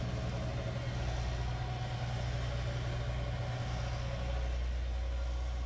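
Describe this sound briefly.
Steady low drone of a running ice cream truck's machinery, heard from inside the truck, like an idling engine.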